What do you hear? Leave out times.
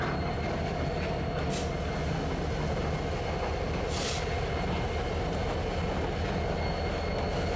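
Freight train rolling steadily past, steel wheels on the rails, with a thin high wheel squeal running through it.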